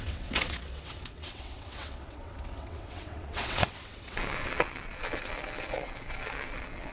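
Crackling, rustling handling noise on the microphone over a low rumble, with several sharp knocks, the loudest about three and a half seconds in.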